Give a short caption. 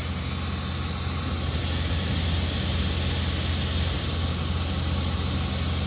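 Heavy diesel engine of a water-well drilling rig running steadily at a constant speed, with a steady hiss over it.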